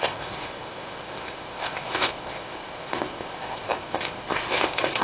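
A Chihuahua–Jack Russell terrier mix puppy moving about on bedding close to the microphone, making scattered light clicks and scuffs, with a quicker cluster of them near the end.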